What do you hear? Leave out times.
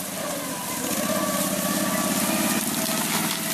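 Engine of an Otter/Ferret twin-tracked ATV running under load as it pushes through brush, with many sharp cracks and snaps of branches breaking.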